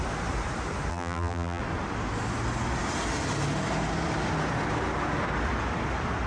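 Steady distant road traffic, with one vehicle's engine passing a little louder in the middle.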